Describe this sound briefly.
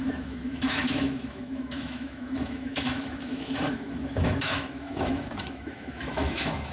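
Irregular metal knocks and clicks as the steel-tube frame and welded wire-mesh panels of a pet cage are handled and fitted together, over a steady low hum.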